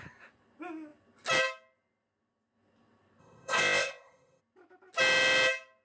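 A Stebel Nautilus compact electric air horn sounds three short blasts of one steady, very loud blaring note: about a second in, about three and a half seconds in, and a longer one from about four and a half seconds in.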